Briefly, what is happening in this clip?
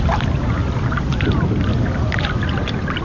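Water lapping and splashing in many small, quick ticks around the hull of a pedal-driven fishing kayak moving across a lake, over a low, steady rumble.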